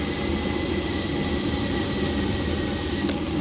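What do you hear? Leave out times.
Wind rushing over a bike-mounted action camera's microphone, with road noise from a bicycle coasting downhill and a faint steady high whine.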